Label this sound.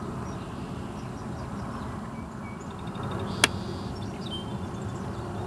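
ambient noise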